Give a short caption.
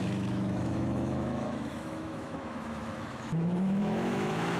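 A string of sports cars accelerating hard away one after another, engine pitch climbing through the revs and dropping back at each gear change. The level jumps suddenly several times where one car's run is cut to the next.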